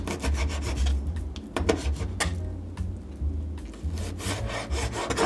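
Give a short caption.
Kitchen knife chopping squid tentacles on a cutting board: quick, irregular taps of the blade striking the board, over and over.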